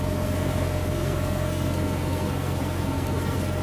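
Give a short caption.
Tractor engine running steadily with a constant drone and steady whine while driving the hydraulics that lower a mobile grain dryer's drying tower flat onto its transport trailer.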